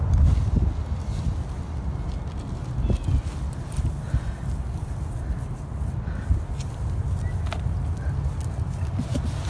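Crustacean meal sprinkled by hand onto potting soil in a plastic container, giving a faint patter and a few light ticks over a low, uneven rumble.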